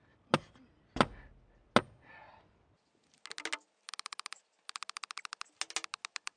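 A hammer striking the top of a copper ground rod as it is driven into the soil: three sharp metal strikes with a high ring in the first two seconds, then a quick run of light, evenly spaced taps at about ten a second, in short bursts.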